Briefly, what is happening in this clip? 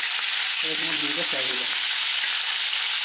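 Pieces of catla (bhakua) fish, rubbed with salt and turmeric, sizzling loudly and steadily in hot oil in a kadai as they fry.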